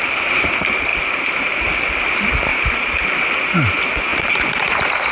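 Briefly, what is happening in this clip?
Shallow river running over rocks at a ford, a steady rush.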